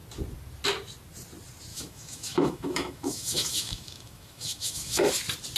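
Doorknob hardware being handled and fitted into a door: a few sharp clicks and knocks, with a stretch of scraping about halfway through.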